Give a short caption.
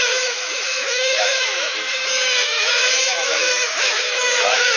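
Several radio-controlled racing cars' small high-revving motors buzzing as they lap the track, each pitch rising and falling over and over as the cars accelerate and brake through the corners.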